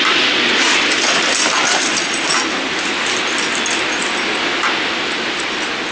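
Small dogs playing, with faint short dog sounds and a cluster of light jingling clicks about one to three seconds in, then a few scattered ticks over a faint steady hiss.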